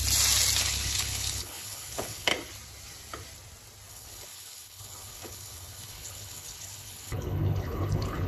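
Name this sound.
mixer grinder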